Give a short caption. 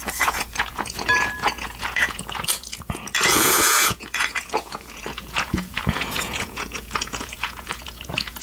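Close-miked eating of spicy cold naengmyeon noodles.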